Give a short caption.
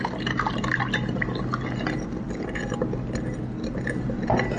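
Hot water poured from a glass jug into a glass bowl of jelly crystals while a metal spoon stirs and scrapes against the glass.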